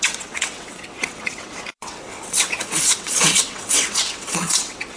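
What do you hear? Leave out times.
Close-miked chewing: a person biting and chewing grilled pork belly with raw vegetables and kimchi, wet smacking with crunchy bites.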